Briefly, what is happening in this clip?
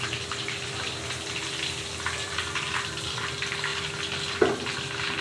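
Besan-coated chicken pieces deep-frying in hot oil in a large aluminium kadhai: a steady sizzle with fine crackling, over a faint steady hum.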